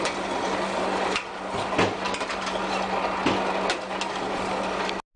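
Sugar syrup boiling hard in a steel pot as a dense, even bubbling noise, with a few light clinks of a steel spoon against the pot as it is stirred. A low steady hum runs underneath.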